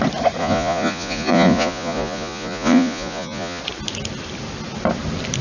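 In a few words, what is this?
battery connector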